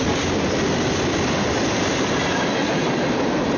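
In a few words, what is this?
freight train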